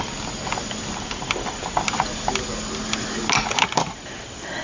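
Light scattered clicks and taps of handling, with a sharper cluster of clicks about three and a half seconds in, over a faint steady hum.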